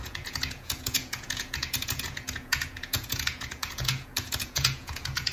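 Typing on a computer keyboard: a quick, uneven run of key clicks as a short phrase is typed.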